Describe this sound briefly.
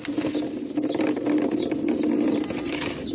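Freshly harvested Meadowlark blueberries being stirred by hand and dropped in a plastic harvest crate, a steady patter of hard clicks as the berries knock against each other and the crate. The crisp clicking is the sign of very firm fruit.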